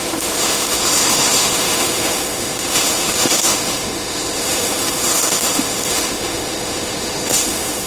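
Machete working through dry leaf litter and weeds at ground level: a few soft scraping rustles, then one sharp chop near the end, the loudest sound.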